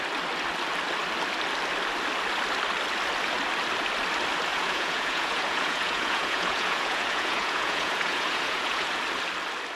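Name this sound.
stream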